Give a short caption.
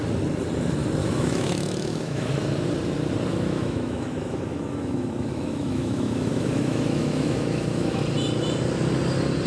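Motorcycle running steadily at low speed through town traffic, its engine hum mixed with road noise.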